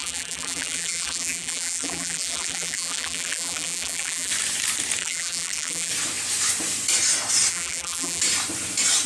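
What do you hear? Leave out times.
Masala with chopped coriander leaves sizzling as it stir-fries in a steel kadai, a spatula scraping and stirring against the pan in quick irregular strokes.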